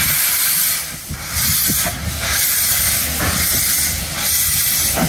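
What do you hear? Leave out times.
Vale of Rheidol narrow-gauge steam locomotive pulling away. A loud hiss of steam comes first.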